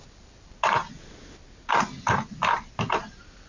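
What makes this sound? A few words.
computer mouse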